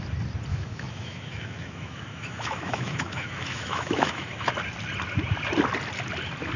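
Fishing lure splashing as it is retrieved across the surface of a pond, with irregular clicks from the reel and rod, and a few low thumps in the second half.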